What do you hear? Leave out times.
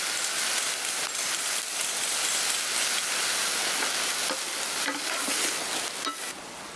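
Food sizzling in a frying pan on a small wood-burning camp stove, stirred with a wooden spoon.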